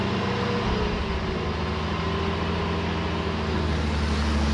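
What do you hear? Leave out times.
Steady drone of a Duramax diesel pickup driving, heard from inside the cab. After a sudden cut, the engine of a Nodwell 119 tracked snow cat is started, revs up a couple of times, and settles into an idle.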